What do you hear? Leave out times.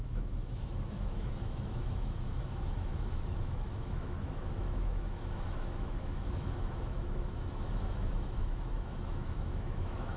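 Road vehicle on the move in city traffic: a steady low rumble of engine and road noise.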